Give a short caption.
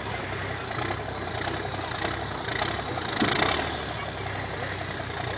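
MAN trial truck's diesel engine running under load as the truck crawls, steeply tilted, out of a deep rut.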